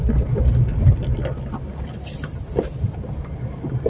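2014 Jeep Wrangler Unlimited's 3.6-litre V6 running at low speed, heard from inside the cab as a low rumble with scattered knocks and rattles.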